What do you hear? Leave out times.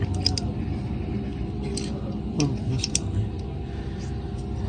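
Small metal parts clicking and clinking as they are worked by hand off the gearbox shaft of a split KX85 crankcase: scattered sharp clicks.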